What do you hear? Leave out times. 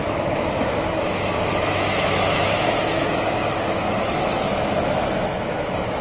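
Komatsu PC220LC-7 tracked excavator's diesel engine running steadily as the machine travels on its tracks.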